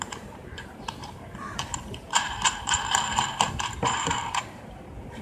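A metal nut being turned by hand on a threaded bolt set in a wooden board: quick metallic clicks and rattles, densest and ringing from about two and a half to nearly four and a half seconds in.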